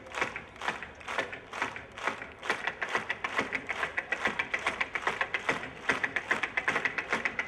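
Tap dancing: shoe taps struck on a stage floor, a few spaced strikes at first, then a fast, dense run of taps from about two and a half seconds in.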